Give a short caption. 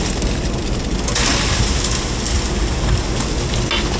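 A shovel scraping and tipping its load into a metal chute at a foundation pit.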